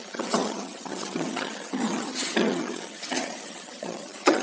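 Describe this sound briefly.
Footsteps climbing stone stairs in a narrow stairwell.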